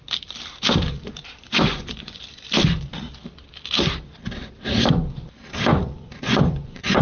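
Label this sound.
knife chopping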